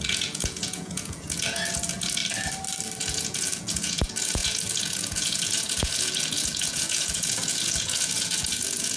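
Cumin and black mustard seeds sizzling and crackling in hot oil in a stainless-steel pressure cooker, with a few sharper pops, the loudest about four and six seconds in.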